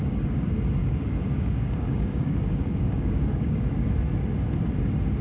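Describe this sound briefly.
Cabin noise of a Boeing 737-900ER on final approach: the steady roar of its CFM56 turbofan engines and airflow, with a faint high whine.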